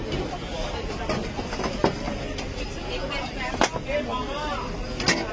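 Aluminium momo steamer trays clinking sharply as they are handled, a few separate clinks followed by a quick cluster near the end, over background chatter and a steady traffic hum.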